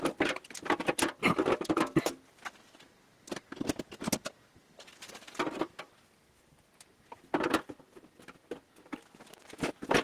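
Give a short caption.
Hand deburring tool scraping along the cut edges of a square opening in a steel ammo can, in short irregular strokes. Clicks and knocks come in as the can is turned and handled.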